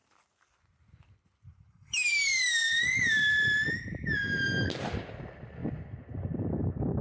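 Firework whistle: a loud shrill whistle that slides downward and wavers for about three seconds, then ends in a sharp bang. A dense crackling rumble from the firework runs under it and on for a few seconds after.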